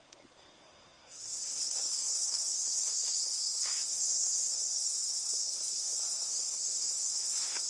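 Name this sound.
insects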